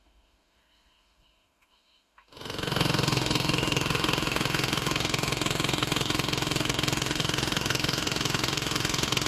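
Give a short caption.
A small boat's engine running steadily under way.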